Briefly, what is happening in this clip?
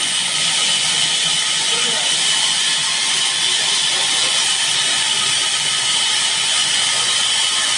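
Electric-motor-driven sawmill saw running at full speed with no cut, a loud steady whirring hiss with a high whine, just after being switched on.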